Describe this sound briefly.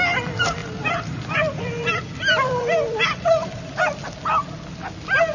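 Several hounds baying on a rabbit's trail.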